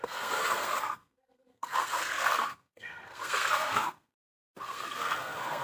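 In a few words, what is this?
trowel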